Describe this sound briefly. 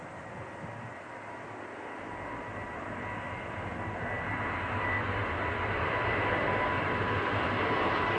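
Boeing 787 Dreamliner turbofan engines at takeoff power as the jet lifts off and climbs away.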